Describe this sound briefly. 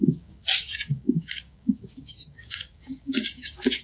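Footsteps crunching through dry leaves and twigs on a forest floor.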